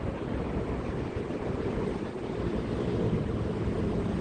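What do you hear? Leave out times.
Steady low rumbling noise of wind buffeting the microphone while walking, with the faint general hum of a large, open-sided station concourse underneath.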